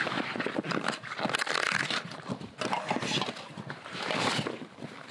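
Packed snow crunching and scraping in a quick, irregular run of short noises as gloved hands push beer cans into a hollow dug in a snowbank.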